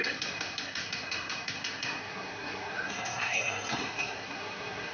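Handheld butane blowtorch being worked: a quick, even run of about a dozen sharp mechanical clicks, like a ratchet, then a single knock about three and a half seconds in.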